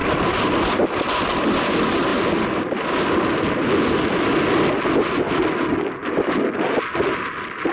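Steam locomotive whistle, the Strasburg Rail Road 'ghost whistle', sounding one long blast of about eight seconds that stops near the end. Wind on the microphone is mixed in.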